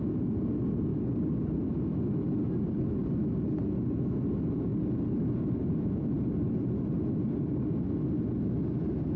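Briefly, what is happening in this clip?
Steady cabin noise of a Boeing 757 airliner climbing after take-off, heard inside the cabin from a window seat over the wing: an even, low-pitched wash of engine and airflow noise that does not change.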